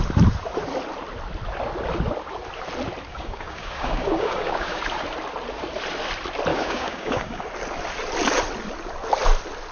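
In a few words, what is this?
stream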